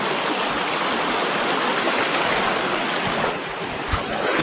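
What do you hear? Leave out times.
A small mountain stream rushing and splashing over rocks, a steady noisy wash of water.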